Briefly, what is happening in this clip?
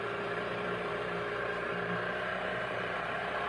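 A boat's motor running steadily under way.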